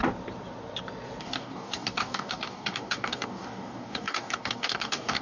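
Typing on a computer keyboard: three short runs of quick keystrokes, the first starting about two seconds in. A single dull knock comes just after the start.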